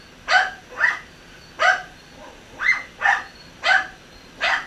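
A dog barking repeatedly: about seven short, sharp barks spaced roughly half a second to a second apart.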